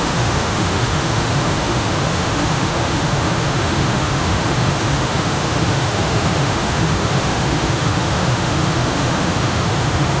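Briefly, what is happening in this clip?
Small waterfall on a stream: water pouring and splashing in a steady, even rush that does not change.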